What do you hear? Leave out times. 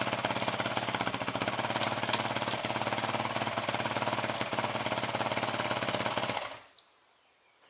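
Yamaha YZ450 dirt bike's single-cylinder four-stroke engine growing louder as the bike comes in.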